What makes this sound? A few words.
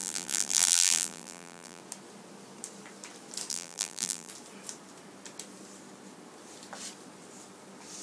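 plastic sheet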